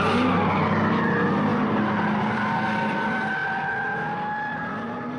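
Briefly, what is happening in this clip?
Drift cars sliding sideways in tandem: several engines revving up and down on the throttle, with tyres skidding and squealing.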